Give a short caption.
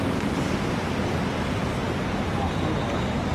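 Steady low outdoor rumble of traffic.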